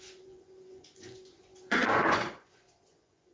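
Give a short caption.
Kitchen knife cutting pineapple into cubes on a plastic cutting board.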